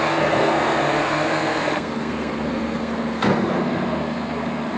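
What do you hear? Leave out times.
Boxer 532DX mini skid steer running under load as it carries logs in its grapple, the engine and hydraulics humming with a wavering pitch.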